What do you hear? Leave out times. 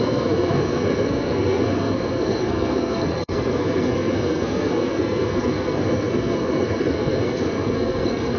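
Steady roaring noise of a busy food-stall kitchen.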